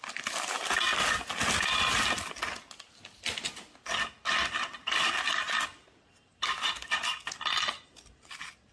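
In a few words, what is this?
plastic wrapper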